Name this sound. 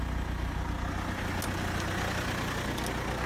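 diesel engine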